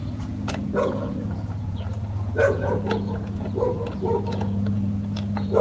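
Small metal clicks and scrapes of a hand socket driver working a terminal-adapter bolt on a 12-volt lithium battery, over a steady low hum. A dog barks faintly a few times.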